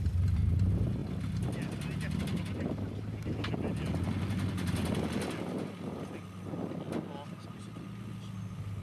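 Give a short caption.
Renault Clio hatchback engine working under load at low revs, the revs swelling and easing off in repeated surges as the car climbs a grassy slope.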